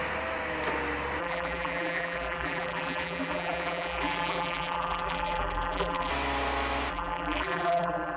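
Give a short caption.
Dongyang truck-mounted hydraulic knuckle-boom crane with a grapple at work: the truck's engine drones steadily under a hydraulic whine whose pitch slides up and down as the boom and grapple are moved.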